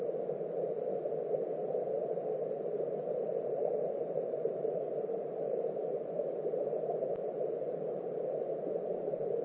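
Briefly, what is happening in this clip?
Steady, muffled rush of flowing river water recorded underwater through a GoPro's waterproof housing.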